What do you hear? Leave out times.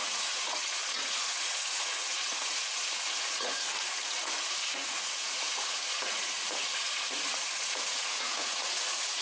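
Tomato wedges sautéing in oil in an aluminium pot: a steady sizzle, with a metal ladle stirring and clicking against the pot now and then.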